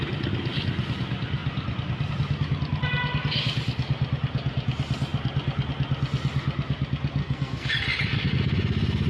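Motorcycle engine idling with an even, rhythmic pulse, growing a little louder near the end. A short higher-pitched tone sounds about two and a half seconds in.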